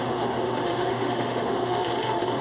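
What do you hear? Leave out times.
Wet shaving brush whipping Stirling Spice soap lather in a mug after a splash of water: a steady squishing, swishing sound with fine crackles as the lather is built toward a thick, yogurt-like consistency.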